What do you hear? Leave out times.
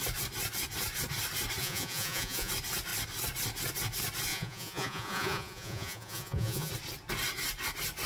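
Rubber-gloved hands scrubbing and scrunching the nylon shell of a puffer jacket being hand-washed in detergent in a sink.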